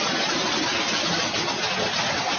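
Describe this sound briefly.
Hailstones pelting corrugated tin roofing, a dense, unbroken clatter of many small impacts.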